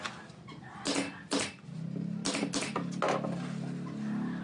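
Pneumatic brad nailer firing about six sharp shots into pine boards at uneven intervals, with a steady low hum underneath from about halfway.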